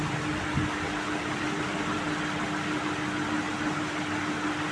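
Steady room hum: an even hiss with one constant low tone underneath, like a running fan or air conditioner, and one faint tick about a second in.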